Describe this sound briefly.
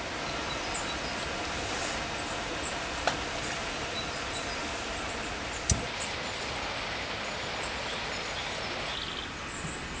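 Steady outdoor background noise on a canal bank.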